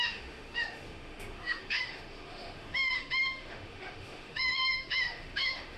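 Five-week-old Siberian husky puppies whining in short, high-pitched cries. The cries come in quick clusters of two or three, about a dozen in all.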